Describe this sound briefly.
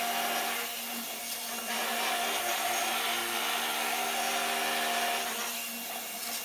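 The spinning gyroscopes of a homemade gyroscopic inertial thruster, a steady electric-motor whine of several tones over a hiss.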